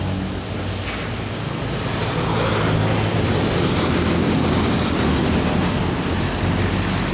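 A steady low engine hum under road noise that swells about three and a half seconds in as a motorcycle passes close by, with wind buffeting the microphone.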